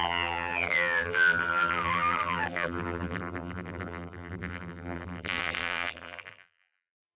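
RC model airplane's motor and propeller whining and falling steadily in pitch as it slows, with rushing wind noise on the onboard microphone. About five and a half seconds in, a short, loud rustling crash as the plane hits the grass, then the sound cuts off abruptly.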